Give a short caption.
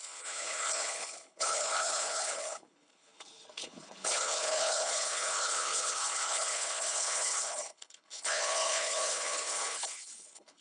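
Corded jigsaw sawing through the wooden back panel of an end table along a straight line, the motor running in about four stretches that stop and start again with short pauses and a quieter stretch in between.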